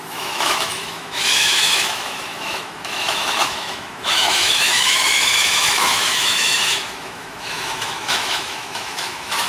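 Toy remote-control car's small electric motor and gears whirring in several bursts as it is driven, the longest lasting about three seconds near the middle, its whine bending up and down in pitch.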